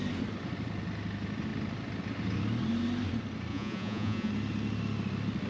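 Benelli TRK 502X motorcycle's parallel-twin engine running at low speed in stop-and-go traffic, its pitch rising and falling as the throttle is opened and closed, over a steady rush of road and traffic noise.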